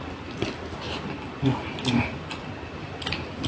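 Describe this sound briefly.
A person eating egg curry and rice by hand: faint, irregular wet chewing and squishing sounds with short soft smacks.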